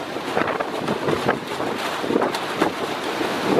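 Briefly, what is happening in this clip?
Extreme Föhn storm wind blasting against the microphone, rising and falling in irregular gusts.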